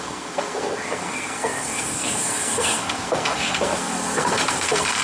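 Outdoor ambience: a few faint bird chirps and scattered light knocks, with a hiss that grows louder near the end.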